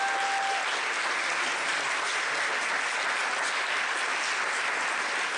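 Audience applauding steadily, with one brief steady high note near the start.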